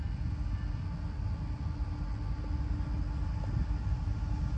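Approaching diesel-hauled freight train: a steady low rumble that slowly grows louder.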